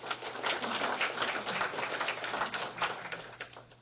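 Audience applauding: many people clapping together, the clapping thinning out and dying away near the end.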